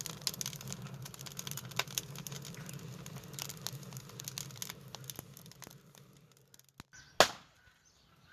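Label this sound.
fire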